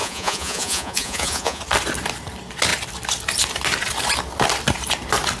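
A deck of thick tarot cards being handled and drawn from, with irregular sharp clicks and short rustles as cards slide against one another and are laid down.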